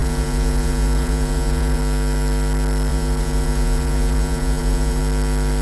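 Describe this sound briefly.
Steady electrical mains hum: a low buzz with a stack of overtones over a faint hiss, unchanging.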